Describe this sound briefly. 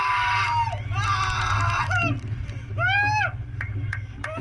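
A thrill-ride rider screaming and laughing.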